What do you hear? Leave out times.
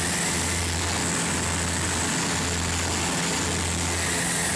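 Beechcraft Duchess twin piston engines and propellers droning steadily, heard inside the cabin.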